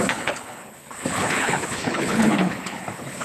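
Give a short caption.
Automatic carton forming machine, which folds corrugated boxes and glue-seals their bottoms, running with a busy, irregular clatter of clicks and knocks over a steady mechanical noise.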